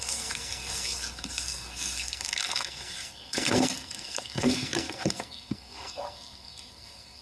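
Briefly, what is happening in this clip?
Raw beef ribs being seasoned by hand.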